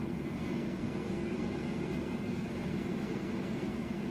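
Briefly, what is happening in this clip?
Steady low cabin noise of a Boeing 737-800 taxiing after landing, its CFM56 jet engines running near idle.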